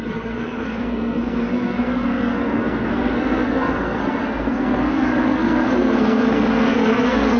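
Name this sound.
race car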